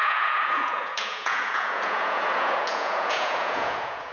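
Cheering and clapping after a point is won in a table tennis match: a loud shout dies away, then applause with a few sharp claps that fades out near the end.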